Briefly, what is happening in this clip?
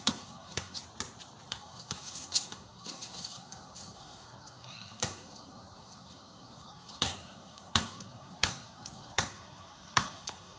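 Basketball bouncing on a concrete driveway.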